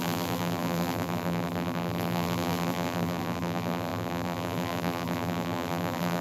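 Ocean surf: small waves washing onto a sandy beach as a steady, even rush of water.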